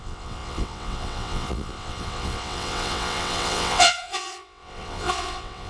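A TER regional multiple-unit train running past at speed, sounding its two-tone horn about three and a half seconds in (a higher note dropping to a lower one), with a shorter horn toot about a second later.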